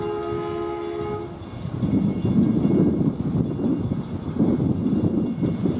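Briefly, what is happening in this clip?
Miniature railroad train: its horn gives a short toot.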